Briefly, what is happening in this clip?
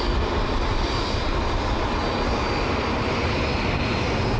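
Lufthansa Boeing 737's twin jet engines running steadily as the airliner touches down and rolls out along the runway, a dense, even engine noise with a faint high whine on top.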